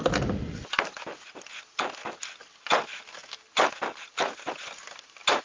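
Hands working a rubber heater hose among parts in a car's engine bay. A muffled rumble for the first second gives way to irregular sharp clicks and knocks.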